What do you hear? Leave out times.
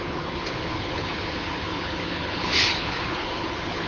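TIG welding of titanium mesh to a titanium frame.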